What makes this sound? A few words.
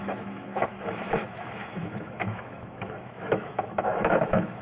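sewer camera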